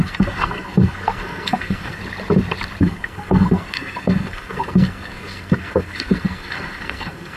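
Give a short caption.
Choppy water slapping and splashing against a kayak hull and a camera held just above the waterline, in many irregular sharp splashes, over a faint steady hum.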